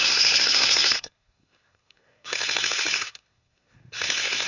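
Airsoft rifle firing three bursts of full-auto fire, a rapid even rattle of shots. The first burst lasts a little over a second, and two shorter ones follow about two and a half and four seconds in.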